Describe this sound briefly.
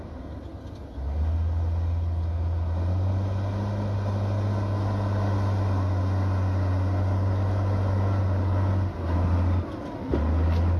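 Heavy diesel engine of earthmoving machinery running under load.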